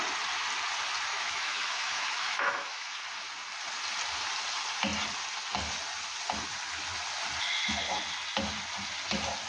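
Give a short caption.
Cut radish pods (mongray) dropped into hot oil and tomato masala in a frying pan, setting off a steady sizzle.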